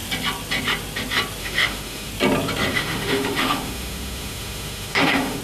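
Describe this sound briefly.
Meat sizzling in a hot frying pan, with irregular bursts of clicking and scraping as metal tongs turn the pieces against the pan.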